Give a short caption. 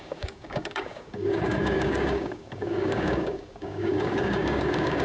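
Janome domestic sewing machine top-stitching a seam through layered fabric.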